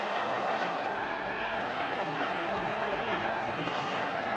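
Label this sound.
crowd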